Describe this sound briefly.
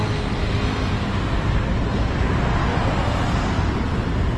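City street traffic: a steady low engine rumble, with vehicles passing now and then.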